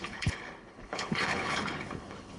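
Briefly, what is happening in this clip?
Security screen door rattling and clicking as its handle is worked and the door is pulled: the door is stuck and won't open.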